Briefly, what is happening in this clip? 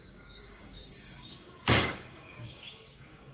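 Kitchen tap running into a sink while rice is rinsed in a stainless steel pot and the cloudy water poured off.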